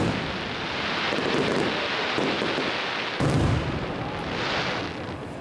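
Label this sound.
fireworks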